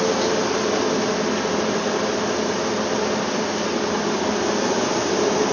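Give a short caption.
Volvo EC380E crawler excavator's diesel engine running with a steady drone as it swings and loads soil into a tipper truck, the tone easing and returning as the load changes.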